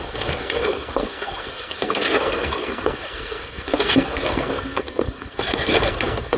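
A metal spoon scraping and clinking against an aluminium cooking pot as chicken pieces are stirred and turned, with several sharp clinks.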